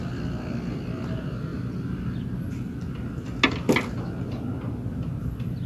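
Metal wheelbarrow clanking twice in quick succession as it is tipped up on end to dump its load, then a duller thump, over a steady low rumble.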